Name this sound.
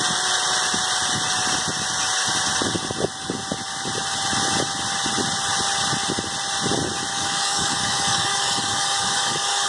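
electric drill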